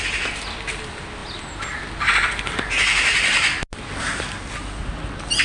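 Bird calls in several short bursts over a steady low background rumble. The sound cuts out for an instant about two-thirds of the way through.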